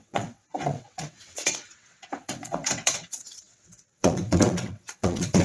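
Hand work on the outer gearbox casing of a Triumph Trident T150V engine: irregular light clicks and knocks of metal parts being handled and seated. About two-thirds of the way in it gives way to louder, denser rustling and knocking.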